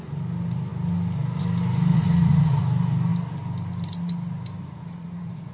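A low hum swells to its loudest about two seconds in and then fades away, with a few faint clicks of small plastic phone parts being handled.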